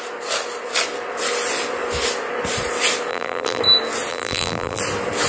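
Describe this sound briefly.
Silicone spatula stirring and scraping dry vermicelli and desiccated coconut around a nonstick pan as they roast.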